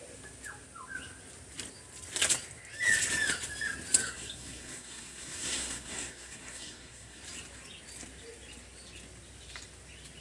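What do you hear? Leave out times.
A bird calling in three short bouts, each a quick run of chirps stepping down in pitch, over a faint steady background, with a few scattered knocks.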